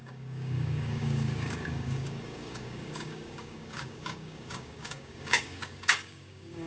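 A low motor drone swells about half a second in and then settles to a steadier, quieter hum. Over it come a few sharp scrapes of a knife cutting kernels off an ear of sweet corn onto a plate.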